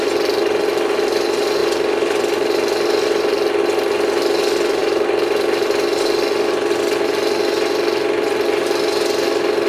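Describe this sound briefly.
Projector running with a steady, unchanging hum, strongest in a low-middle drone.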